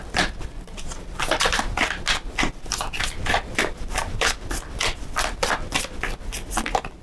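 A deck of tarot cards being shuffled by hand: a quick, uneven run of soft card clicks and snaps that thins out near the end.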